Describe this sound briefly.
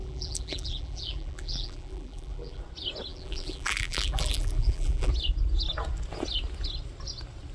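Small birds chirping faintly, in quick runs of short high notes that keep coming throughout.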